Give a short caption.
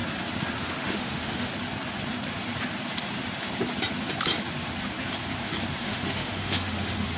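Steady rushing background noise.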